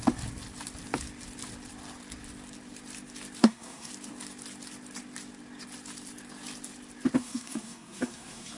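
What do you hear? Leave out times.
A hand kneading mashed potato and corn flour in a glass bowl: irregular light taps and clicks of fingers knocking against the glass. A steady low hum runs underneath.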